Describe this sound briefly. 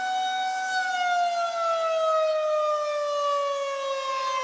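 Federal Signal 2001-130 rotating electromechanical outdoor warning siren sounding the attack signal: its tone rises quickly, holds.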